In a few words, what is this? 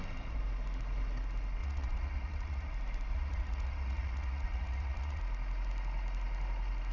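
vehicle engine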